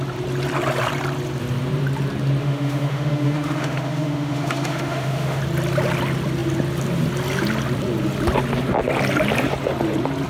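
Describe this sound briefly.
Small lake wavelets lapping and trickling over shoreline pebbles in shallow water.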